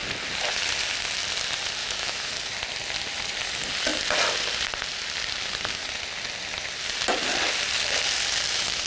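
Fried cabbage giving off a steady, soft sizzle in a hot pan with the burner switched off. A few short clicks come from metal tongs against the pan and bowl as the cabbage is lifted out.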